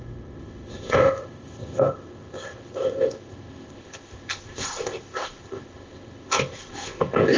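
Knife chopping fruit on a wooden cutting board: two sharp knocks about one and two seconds in, lighter scattered taps, then a louder clatter lasting about half a second near the end.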